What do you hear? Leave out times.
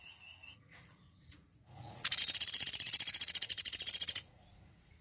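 Small barred woodpecker calling.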